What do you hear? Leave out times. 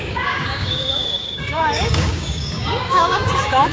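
Players' voices calling and shouting across a gymnasium, with a ball bouncing on the wooden floor several times in the large, echoing hall.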